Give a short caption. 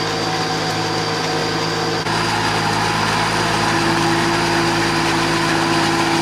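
Kubota tractor's diesel engine running steadily as it works through a flooded rice paddy with a rotary tiller.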